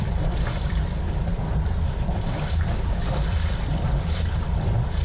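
Sailboat's inboard engine running slowly at idle in gear, a steady low rumble, with water noise along the hull.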